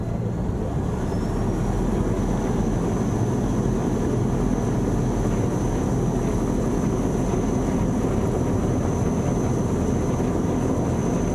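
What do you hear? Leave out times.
Electric motor and propeller of a Phoenix motorglider running under power, with rushing propeller and air noise.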